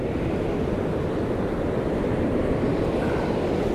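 Steady rush of ocean surf washing up the beach, with low, uneven rumbling beneath it.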